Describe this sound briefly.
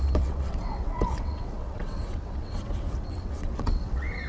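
Pen-tablet stylus scratching and tapping on the tablet surface as lines are drawn: many light taps and short strokes over a low hum.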